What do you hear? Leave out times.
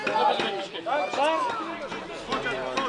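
Indistinct voices talking and calling out, fairly quiet, with a few faint clicks.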